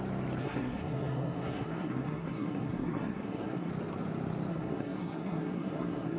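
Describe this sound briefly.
Boat engine running with a steady low drone.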